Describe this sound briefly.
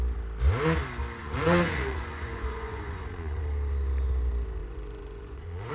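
Ski-Doo snowmobile engine idling, blipped in short revs.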